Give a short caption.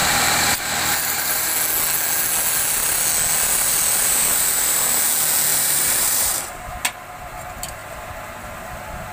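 Wood lathe spinning a square wooden blank while a chisel cuts into it, a steady hissing cut.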